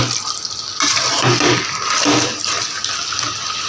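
Perforated metal spoon stirring and scraping chicken pieces in thick masala inside an aluminium pot, with a handful of sharp clinks against the pot in the first two and a half seconds. A faint steady sizzle sits underneath.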